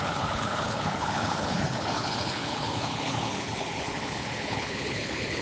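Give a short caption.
Diesel semi truck pulling a Hammar side-loader trailer.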